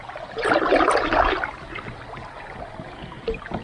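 Shallow river water swishing and gurgling around a drifting kayak's hull, with a louder swish about a second in.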